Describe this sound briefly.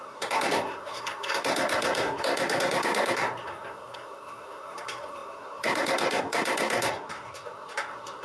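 Power tools working in a shop.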